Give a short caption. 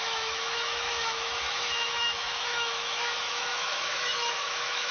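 Electric die grinder with a coarse flame-shaped carbide burr carving wood.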